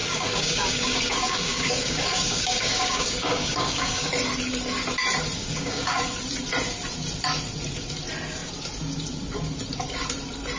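Ginger-garlic paste and cumin sizzling in hot oil in a pressure cooker pot as a spoon stirs and scrapes through it, knocking against the pot now and then. The sizzle is strongest at the start and dies down as the paste fries.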